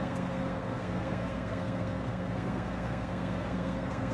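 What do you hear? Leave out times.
John Deere 9880i STS combine harvester's diesel engine running steadily at an even, unchanging speed.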